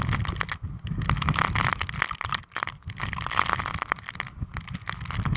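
Typhoon wind gusting against the microphone as a rumble that rises and falls, with many sharp ticks of raindrops striking the camera.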